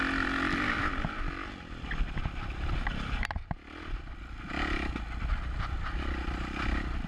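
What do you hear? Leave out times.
Dirt bike engine revving up and backing off again and again as it is ridden hard over a rough, rutted trail. Frequent knocks and rattles come from the bike over the bumps.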